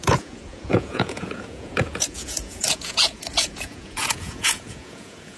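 Whole raw chicken and a cleaver handled on a wooden cutting board: about a dozen sharp knocks and taps over five seconds. The first few are deeper thuds; the later ones are thinner clicks.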